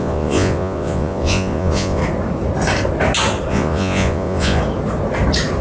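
Eating sounds: chewing and lip smacks, with chopsticks clicking against plastic food containers, heard as a string of short sharp clicks, the loudest about three seconds in.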